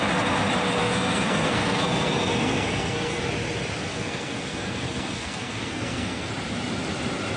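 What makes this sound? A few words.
freight train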